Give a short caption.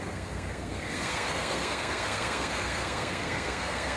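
Small waves washing on the shore, with wind buffeting the microphone as a low rumble.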